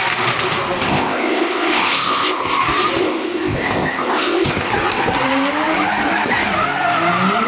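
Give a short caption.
Two drift cars sliding in tandem, their engines revving up and down over and over as the throttle is worked, with tyres skidding and squealing throughout.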